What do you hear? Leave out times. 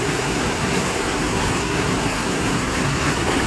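Waterfall plunging into a rock pool: a loud, steady rush of falling water.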